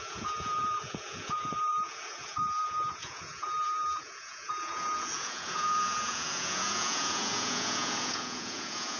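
Truck reversing alarm beeping steadily about once a second, one tone per beep, over the noise of the truck as it backs up; the truck's noise grows and rises in pitch in the second half.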